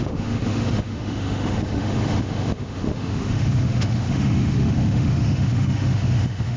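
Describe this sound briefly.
Harley-Davidson Sportster 72's air-cooled 1200 cc V-twin engine running while under way.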